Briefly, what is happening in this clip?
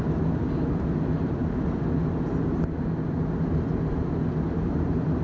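Jet airliner cabin noise in cruise: a steady low roar of engines and rushing air, with a faint hum.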